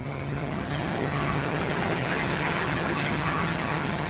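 A dense mechanical rumble and clatter that swells up over the first second and then holds steady.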